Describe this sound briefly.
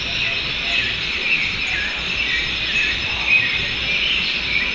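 Dense chorus of many birds chirping over a steady hiss.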